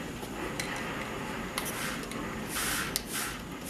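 Hand-held plastic trigger spray bottle misting water onto a watercolor painting: several quick squirts in the second half, the longest about three seconds in, each a short hiss with a click of the trigger.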